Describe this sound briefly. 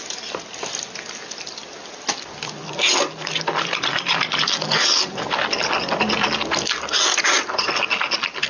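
Close-miked eating of spicy instant noodles: wet slurping and chewing with lip smacks.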